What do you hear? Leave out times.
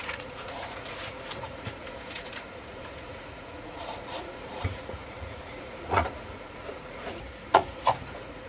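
Hand chisel paring cherry wood: short, sharp cutting clicks and scrapes in irregular clusters, with pauses between strokes.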